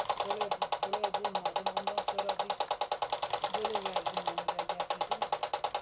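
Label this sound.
model helicopter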